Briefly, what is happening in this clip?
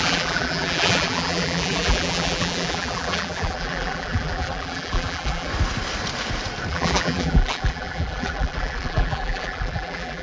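Whine of an RC crawler's brushed electric motor (Holmes Hobbies Trailmaster 550 27t) and geartrain, rising and falling as the truck drives.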